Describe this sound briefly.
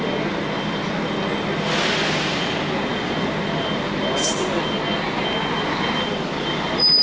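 Bus station ambience.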